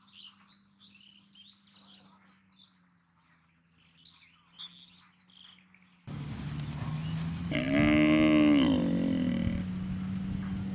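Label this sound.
cow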